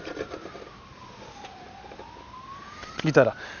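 A faint siren wailing, its pitch sliding slowly down and then back up, with a short spoken word near the end.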